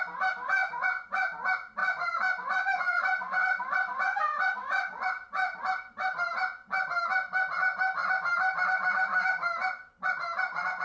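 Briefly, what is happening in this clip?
Zink Little Man short-reed goose call with a worn black Zink guts insert, blown in a fast, almost unbroken run of short honks and clucks.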